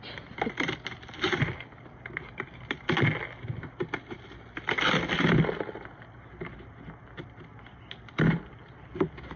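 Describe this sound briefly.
Cardboard box being torn and rustled by a husky digging its kibble out: irregular cracking, crinkling and tearing of cardboard, with kibble rattling inside.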